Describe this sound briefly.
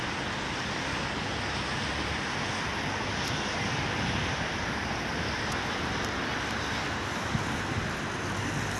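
Steady outdoor city ambience: a hiss of distant road traffic.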